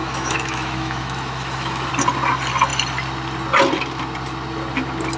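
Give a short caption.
JCB JS81 excavator's diesel engine running steadily while it works.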